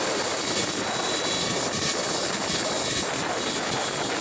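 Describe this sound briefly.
Turbine-powered scale model helicopter hovering low: a steady high turbine whine over the rushing noise of the rotor blades.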